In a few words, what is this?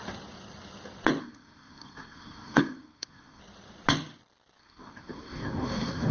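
electrical arc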